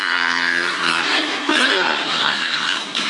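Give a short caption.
Motocross bikes' engines revving up and dropping again and again as riders accelerate and shift. The sound swells as bikes pass close by and fades as they move off round the track.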